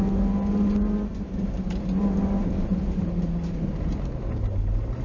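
BMW E30 rally car's engine heard from inside the cabin, running hard at a steady pitch, then dropping to a lower note about three and a half seconds in as the revs fall. A few sharp knocks come through from the road.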